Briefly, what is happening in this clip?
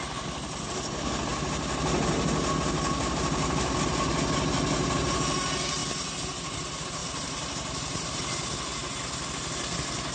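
Homemade engine-driven bandsaw sawmill running steadily while an acacia log is fed through the blade.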